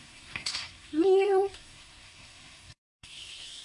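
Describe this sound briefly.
Potato slices frying in olive oil in a non-stick pan, a steady sizzle.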